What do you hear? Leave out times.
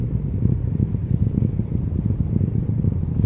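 KTM 890 Duke R's parallel-twin engine running at low, steady revs, a deep pulsing rumble with no revving.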